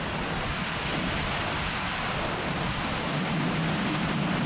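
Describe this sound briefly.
Small sea waves breaking and washing over a beach of pebbles and boulders.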